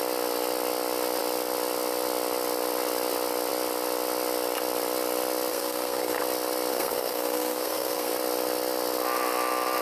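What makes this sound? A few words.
small engine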